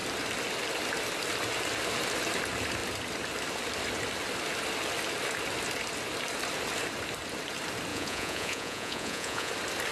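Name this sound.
rain on roof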